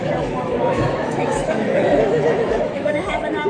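Speech only: indistinct talking with background chatter from several voices.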